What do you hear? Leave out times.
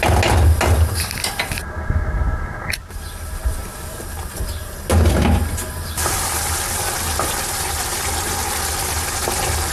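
Tomato sauce simmering and sizzling in a frying pan while a wooden spoon stirs it, with occasional taps of the spoon on the pan.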